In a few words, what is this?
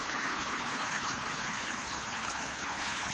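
traffic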